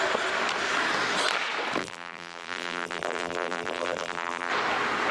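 Ice hockey skates scraping and carving across the ice, with scattered sharp clacks of sticks and puck. The sound drops away briefly about two seconds in.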